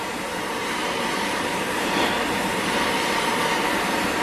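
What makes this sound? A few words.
gas torch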